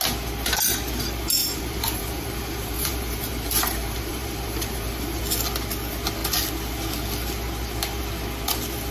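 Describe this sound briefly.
Chicken pieces frying in a skillet with a steady sizzle, broken by sharp clinks and taps of a metal spoon against a cup and cookware.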